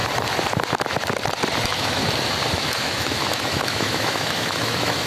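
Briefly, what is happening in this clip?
Heavy downpour hissing steadily.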